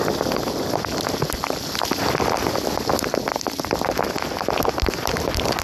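Wheels running over a wet, slushy road: a steady hiss of water spray with many sharp, irregular ticks, like spray and grit striking close to the microphone.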